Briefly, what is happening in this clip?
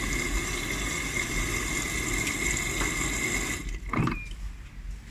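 Hotpoint front-loading washing machine running without its pressure switch, a steady hum and hiss with a thin whine.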